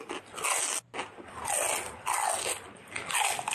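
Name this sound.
food chewing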